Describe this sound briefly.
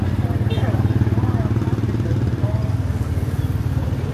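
Busy street traffic, mostly motorbikes, with engines passing close and a few short horn toots. Voices of passers-by mix in.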